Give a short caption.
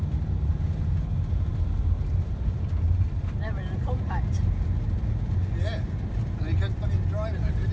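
A car's engine and tyres make a steady low rumble, heard from inside the cabin while driving.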